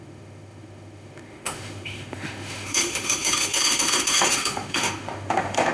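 Metal spoons scraping and clinking against each other, a ceramic cup and a steel bowl as thick whipped coffee paste is scraped off into the cup: a quick run of clinks about two and a half seconds in and one last clink near the end.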